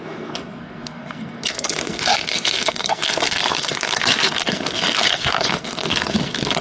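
Foil trading-card pack wrapper being torn open and crinkled. It starts about one and a half seconds in and goes on as a dense run of crackling.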